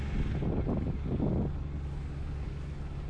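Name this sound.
wind noise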